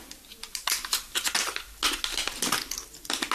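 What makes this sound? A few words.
nails on plastic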